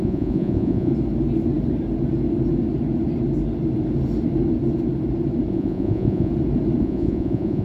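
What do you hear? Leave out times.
Steady low cabin rumble of a Boeing 737-800 in flight: its CFM56-7B jet engines and the airflow over the fuselage, heard from a window seat inside the cabin.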